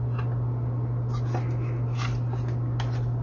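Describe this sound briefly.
Handling noises from an XFX Radeon HD 6970 graphics card being turned over in the hands: light taps, clicks and rubbing of its plastic shroud and metal bracket.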